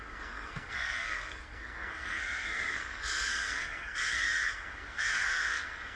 Kelmė, Lithuania, local crows
every town has its local crows gathering....